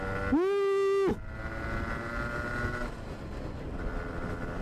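Yamaha RX 100's 100 cc two-stroke single-cylinder engine running while the bike is pulled hard at highway speed, with a steady rush of wind and road noise. About half a second in, a loud held tone rises, stays level for under a second and drops away.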